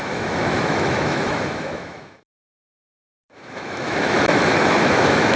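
Steady rush of river water, fading out about two seconds in to a second of complete silence, then fading back in.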